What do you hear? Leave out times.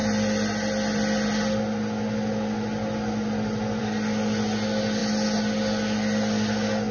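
Bench belt-and-disc sander running with a steady motor hum while a steel AR-15 hammer is ground against it. The hiss of the metal on the abrasive comes and goes.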